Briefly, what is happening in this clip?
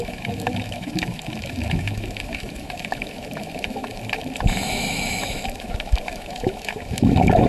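Scuba breathing heard underwater through a camera housing.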